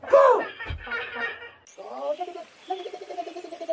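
A voice calls out, with a short low thump about a second in; from about halfway through, a high, quickly pulsing laugh.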